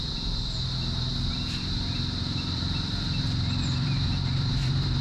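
A low engine hum that slowly grows louder, over a steady high-pitched insect drone, with a few faint bird chirps.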